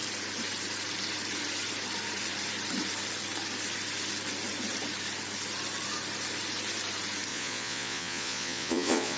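Sliced ivy gourd (tindora) with green chillies sizzling steadily in oil in a kadhai, salted and cooking on a low flame to soften, with a metal spoon stirring it now and then. The sound cuts out for a moment near the end.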